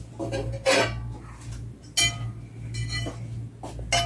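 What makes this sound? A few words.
utensils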